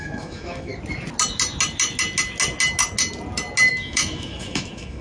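A quick run of about a dozen sharp clinks of a kitchen utensil knocking against cookware, about five a second for roughly three seconds, with a ringing note.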